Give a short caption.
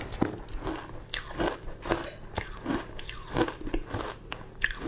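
Ice cubes coated in matcha powder being bitten and crunched in the mouth, close on a lapel microphone: dense, continuous crunching and chewing.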